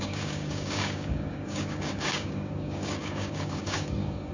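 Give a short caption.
Small kitchen knife finely slicing a bundle of spinach leaves on a wooden cutting board: a long run of quick, irregular cuts, each a soft crunch and tap of the blade on the board, a few landing harder.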